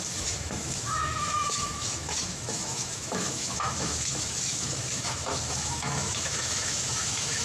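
Wooden spatula scraping and clicking against a stainless steel kadai while stirring chopped onion and green bell pepper frying in oil, over a faint sizzle. The stirring stops about six seconds in, leaving only the faint sizzle.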